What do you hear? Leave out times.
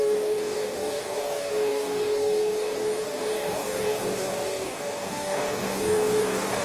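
Bissell CleanView 8975 upright vacuum running as it is pushed back and forth over carpet, its motor giving a steady whine under the rush of air and brushroll on the pile.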